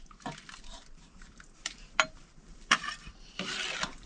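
Metal ladle scraping and knocking against a cooking pot and steel bowls as stew is served out, with a few sharp clinks about one and a half seconds in and a short scrape near the end.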